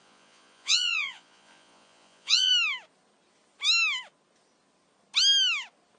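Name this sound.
kitten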